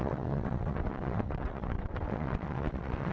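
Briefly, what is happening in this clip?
Onboard a moving roller coaster train: a steady rush of wind on the microphone over the low rumble of the wheels on steel track.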